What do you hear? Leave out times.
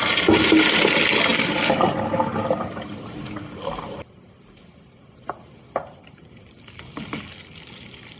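Stovetop skillet of roux hissing and bubbling as liquid is poured in and stirred, in two loud spells.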